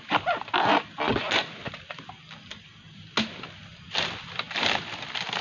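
Oil palm harvesting pole jabbed into the base of a low palm's crown, giving a quick series of short cutting strikes. About three seconds in comes a sharp crack, then palm fronds rustle as they are pushed aside and handled.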